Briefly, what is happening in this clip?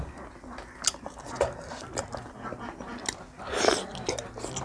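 Close-miked chewing and wet mouth sounds of someone eating dhido and chicken gravy by hand: many small smacking clicks.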